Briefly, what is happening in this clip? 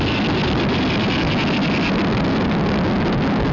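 Fireworks finale barrage: many aerial shells bursting in quick succession, their reports merging into one continuous loud rumble.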